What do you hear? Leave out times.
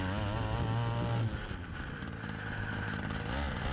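Primal RC Raminator large-scale monster truck's two-stroke gas engine heard from on board while driving. It revs up and falls back again and again as the throttle is opened and released.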